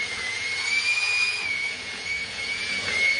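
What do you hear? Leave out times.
Numatic Henry XL NVR370-11 tub vacuum cleaner running steadily while vacuuming carpeted stairs.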